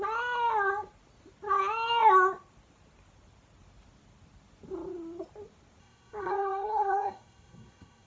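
Senior calico cat with a thyroid condition howling: four loud, drawn-out yowls of about a second each, the third shorter and fainter.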